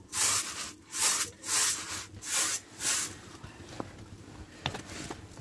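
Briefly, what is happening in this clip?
Dry rice grains rustling as they are poured from a plastic bag onto a metal tray.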